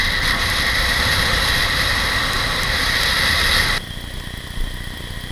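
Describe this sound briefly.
Wind rushing over the microphone of a camera on a moving bicycle, with road noise from the tyres on asphalt.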